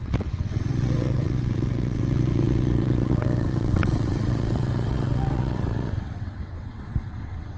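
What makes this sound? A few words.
engine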